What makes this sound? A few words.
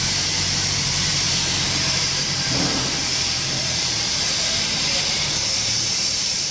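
forklift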